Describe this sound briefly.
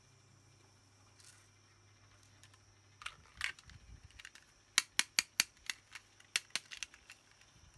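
Small plastic pieces of a toy makeup playset being handled.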